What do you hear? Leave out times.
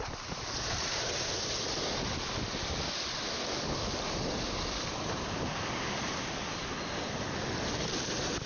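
Wind buffeting an action camera's microphone over the wash of breaking shore waves and foaming whitewater.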